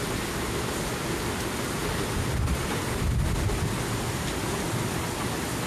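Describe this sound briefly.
Heavy thunderstorm rain falling steadily, with several low rumbles of thunder.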